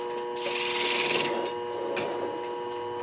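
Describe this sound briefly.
Flat-hone shear-sharpening machine running with a steady motor hum, while the tip of a hair shear blade is touched to the spinning wheel in a few short grinding hisses to take the sharpness off a too-pointy tip. A few light clicks of the shears being handled.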